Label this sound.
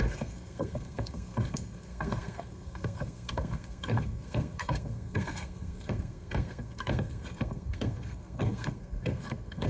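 spatula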